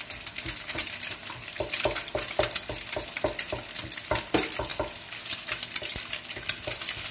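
Chicken eggs sizzling in oil in a nonstick frying pan while a wooden spatula stirs and breaks them up. The spatula makes frequent short scrapes and knocks against the pan over the steady hiss.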